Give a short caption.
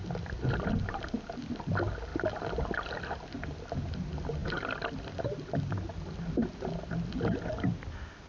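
Water gurgling and sloshing, heard muffled from under the surface.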